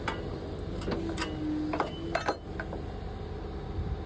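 Komatsu compact excavator's diesel engine running steadily, with a handful of sharp metallic clinks and knocks from the working machine as its arm and bucket move in the trench.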